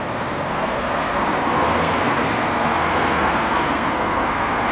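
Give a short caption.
Road traffic passing on a wet road.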